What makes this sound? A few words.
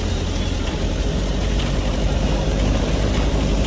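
car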